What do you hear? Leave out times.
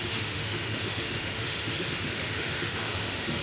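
Long freight train of open-top hopper wagons rolling past: a steady rumble of steel wheels on the rails, with scattered clacks as the wheels cross the rail joints.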